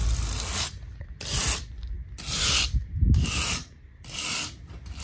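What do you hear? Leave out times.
Steel scraper blades scraping lumps off a dried microcement base coat on a concrete slab. First comes one long continuous scrape from a long-handled floor scraper.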